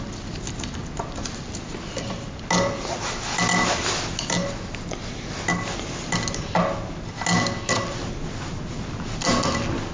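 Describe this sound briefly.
Metal parts of an oil-free air compressor pump's cylinder, sleeve and piston being handled and worked loose by hand: scattered metallic clinks and taps, some ringing briefly.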